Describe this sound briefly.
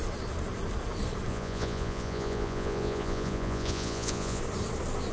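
Graphite pencil strokes scratching lightly on drawing paper, over a steady background hum.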